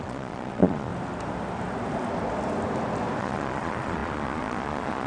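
Gloved hand tossing shredded cabbage and creamy dressing in a glass bowl: a soft, continuous wet rustling and squishing, with one short louder sound about half a second in.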